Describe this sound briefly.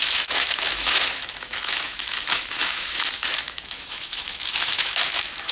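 Baking parchment crinkling and rustling in irregular bursts as a sponge cake sheet is rolled up inside it by hand.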